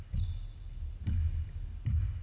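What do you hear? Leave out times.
Basketball bouncing on a hardwood gym floor in repeated, irregular thuds, with sneakers squeaking on the boards in short high chirps.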